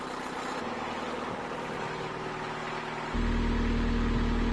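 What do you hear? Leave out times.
Inboard marine engine of a wooden sailboat running steadily on a dockside test run. The drone changes abruptly a few times as the sound cuts between spots around the boat. It is loudest.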